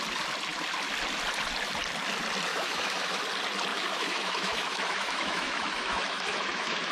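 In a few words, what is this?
creek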